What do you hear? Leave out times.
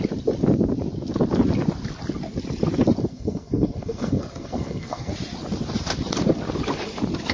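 Wind buffeting the microphone in uneven gusts, over water lapping against the hull of a small open boat drifting at sea, with a few light knocks.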